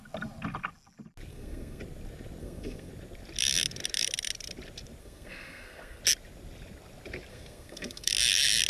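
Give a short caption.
Wind and choppy sea water against a kayak, heard through a GoPro as a steady low rumble.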